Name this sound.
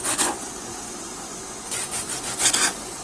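knife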